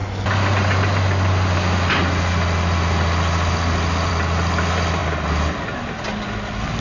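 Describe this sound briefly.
Heavy diesel engine of earthmoving equipment running steadily.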